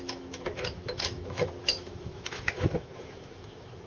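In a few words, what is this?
lathe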